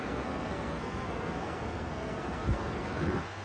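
Portable evaporative air cooler's fan running, a steady rush of air close to the microphone, with a few low thumps of air buffeting the mic near the end.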